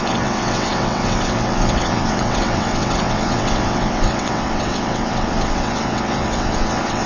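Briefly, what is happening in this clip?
Old film projector running.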